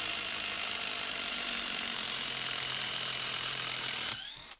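Hyper Tough cordless impact driver hammering steadily as it backs a 10-inch TimberLok screw out of a wooden stump. It speeds up briefly with a rising whine as the screw comes free about four seconds in, then stops.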